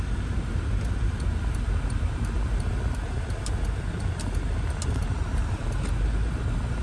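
Steady low rumble of road and engine noise inside a moving car's cabin; it cuts off abruptly near the end.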